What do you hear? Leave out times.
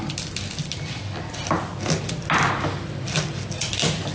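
Broad kitchen knife chopping through a corn cob, each cut ending in a sharp knock of the blade on a wooden cutting board.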